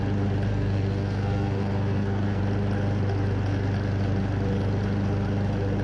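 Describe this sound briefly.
Single-cylinder Honda engine of a Toro Super Recycler walk-behind mower running steadily under load while its blade cuts moderately wet, tall grass.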